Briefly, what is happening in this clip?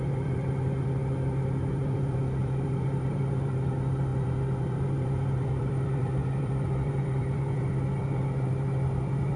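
Steady drone of a Piper Meridian's turboprop engine and propeller heard inside the cockpit in flight, dominated by a strong low hum.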